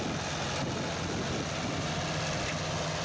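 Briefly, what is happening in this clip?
Ford tractor's diesel engine running steadily under load as it pulls a trolley heaped with sand through mud.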